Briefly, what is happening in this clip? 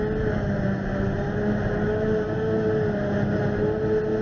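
Claas Jaguar 840 self-propelled forage harvester at work picking up a grass swath for silage, running steadily with a high whine that wavers slightly in pitch. Under it is the drone of the John Deere tractor pulling the silage trailer alongside.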